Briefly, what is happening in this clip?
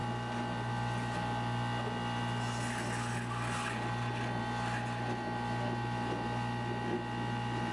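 Industrial vacuum running steadily at full suction with a strong hum, its 1-1/2 inch hose wand drawing Portland cement powder out of a steel drum. A few brief rushes of noise come as the wand gulps in material.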